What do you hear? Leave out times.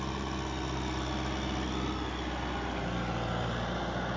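Kubota M6040 tractor's four-cylinder diesel engine running steadily under load while its rear rotary tiller churns wet paddy soil, growing steadily louder as the tractor approaches.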